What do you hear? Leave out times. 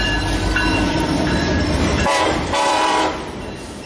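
Nathan Airchime K5LLA five-chime air horn on a CN freight diesel locomotive sounding several blasts over the low rumble of the train.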